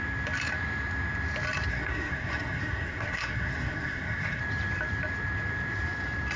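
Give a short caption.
A small metal hand tool scraping and gouging the back of a natural stone tile in about six short, separate strokes.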